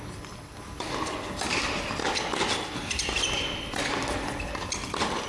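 Tennis balls bouncing on the court and being struck by rackets: a series of sharp, irregular pops, each with a short echo in the large indoor arena.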